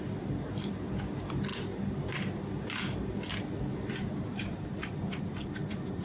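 Hand-twisted salt grinder grinding salt crystals, a run of irregular crunching clicks that come faster in the second half.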